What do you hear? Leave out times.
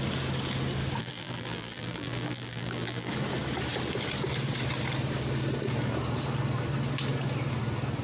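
Scattered light crackles and rustles of dry leaves and vines as a baby macaque moves about, over a steady low hum.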